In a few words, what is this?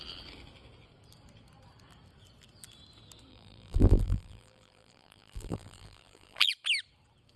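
parakeet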